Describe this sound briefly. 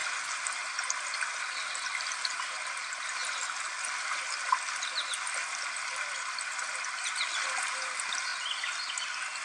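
Steady rush of a fast, milky glacial river pouring over rocks.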